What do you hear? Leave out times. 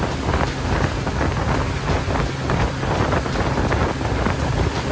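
Wind buffeting the microphone as a 5-metre fibreglass boat with a Yamaha 70 hp tiller outboard runs at speed over the water. The gusty rush of wind and water is loud and covers the outboard's own note.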